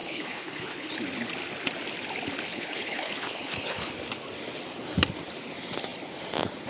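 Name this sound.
stream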